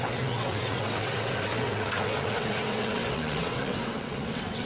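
A steady low buzzing hum, with faint high chirps and a single sharp click about two seconds in.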